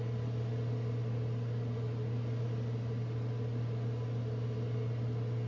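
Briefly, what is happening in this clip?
Steady, unchanging low machinery drone with a fainter higher hum above it, from the ship's and the shore loading plant's machinery during cement loading; a few faint ticks now and then.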